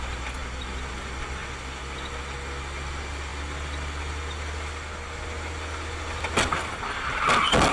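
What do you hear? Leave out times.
Engine hum and road noise inside a moving car, picked up by its dashcam.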